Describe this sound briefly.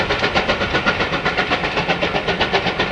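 Steam locomotive hauling a passenger train, its exhaust beating in a rapid, even rhythm.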